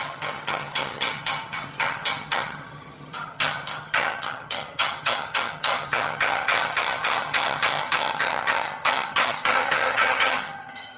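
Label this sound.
hammer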